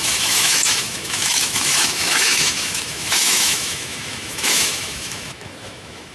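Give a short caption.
Long-handled brush hook slashing through dry grass and brush.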